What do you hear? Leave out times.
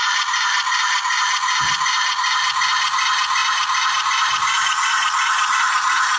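Bachmann HO-scale Santa Fe diesel locomotive model running on sectional track, giving a steady high-pitched whirring rattle with a few faint clicks.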